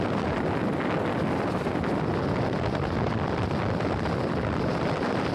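Steady, loud wind buffeting the microphone of a moving motorbike, with the bike's running noise beneath it.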